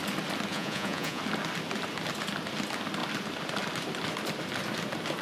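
HO-scale Märklin model steam locomotive running along the track close by: a steady rattling hiss of wheels on the rails, scattered with many small clicks.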